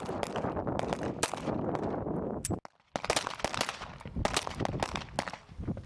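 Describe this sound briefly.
Beretta M9 9mm pistols firing: many sharp shots at an irregular pace, some close together.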